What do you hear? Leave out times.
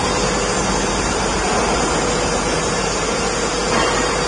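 Steady machine hum, a continuous noisy drone with a faint steady tone running through it, and a few soft bumps.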